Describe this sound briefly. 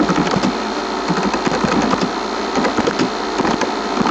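Typing on a computer keyboard.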